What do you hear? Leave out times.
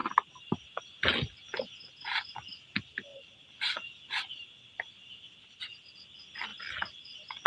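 Crickets trilling steadily at night, with irregular crackling and rustling clicks over the top.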